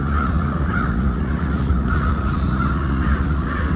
Summit Street, Trinity College - Main Quad: Crows
Recording of crows, they come out to the main quad routinely around 4pm.
10 January 2022, 04:30